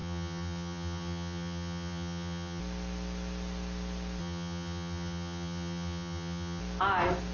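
Steady electrical mains hum with hiss in the recording, a buzz of evenly spaced tones that holds unchanged. A brief voice cuts in near the end.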